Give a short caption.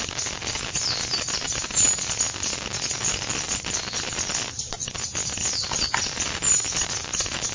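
Outdoor ambience of birds calling.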